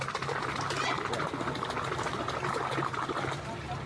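Low, steady hum of a small boat's outboard motor idling, fading in and out, under indistinct voices of people aboard and scattered short clicks and splashes.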